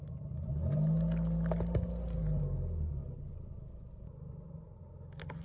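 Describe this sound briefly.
A car's engine runs low and steady as its tyre rolls over and crushes packaged objects.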